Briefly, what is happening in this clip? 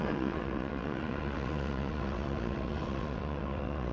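JCB backhoe loader's diesel engine running steadily as the machine pushes a pile of soil with its front bucket.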